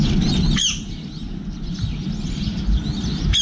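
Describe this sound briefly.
Birds chirping rapidly and continuously over a steady low background rumble, with a few sharp clicks.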